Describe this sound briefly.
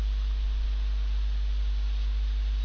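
Steady electrical mains hum with a buzzy stack of overtones, picked up by a desktop recording setup.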